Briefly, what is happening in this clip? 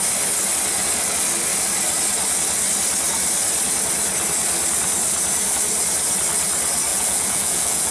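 Band sawmill running and ripping a teak log lengthwise: a steady machine drone with a rapid, even low pulsing under a constant high hiss from the blade.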